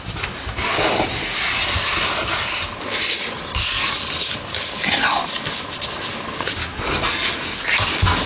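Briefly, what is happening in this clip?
Paper rustling and scraping as hands rub and press glued paper strips flat onto card stock, with scattered small clicks and taps.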